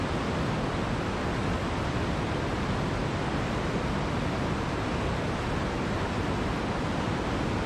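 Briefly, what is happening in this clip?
Whitewater rapids of a fast mountain river rushing over boulders.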